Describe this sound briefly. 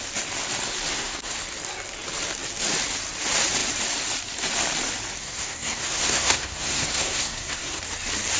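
Polythene bag crinkling and rustling in irregular handfuls as the mouth of a straw-packed substrate bag is gathered and twisted by hand.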